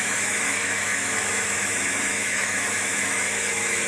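Wood lathe running steadily with a skew chisel held against the spinning walking-stick blank: a constant motor hum under a steady hiss of the tool on the wood.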